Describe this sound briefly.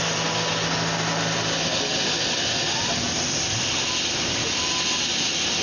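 Tormach 770 CNC mill spindle driving a quarter-inch end mill through a metal part, with a steady machining tone under a constant spray hiss from the nozzle aimed at the cutter.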